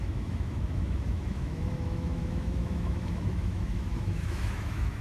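A car driving through deep floodwater, heard from inside the cabin: a steady low rumble of the engine and of water washing against the car. A steady low hum joins about one and a half seconds in, and a hiss of splashing spray comes about four seconds in.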